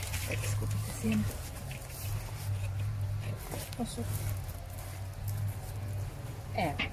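Light, faint rustling of dry calendula seed heads being stripped by hand, over a steady low hum, with brief faint voices about halfway through and near the end.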